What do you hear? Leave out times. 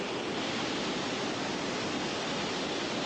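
Small waterfall: water pouring and splashing in a steady, loud rush.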